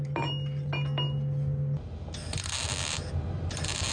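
A few light metallic taps on a sheet-metal patch panel, each with a short ringing clink. Then two short bursts of hissing, each under a second.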